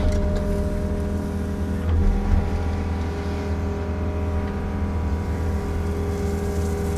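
Excavator's diesel engine running steadily with its hydraulics working, heard from inside the cab while the bucket digs into a gravel pile and lifts a load.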